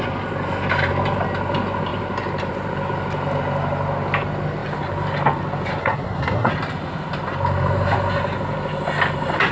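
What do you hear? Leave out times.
Diesel engines of a JCB backhoe loader and a Mahindra tractor running steadily while the backhoe loads earth into the tractor's trolley.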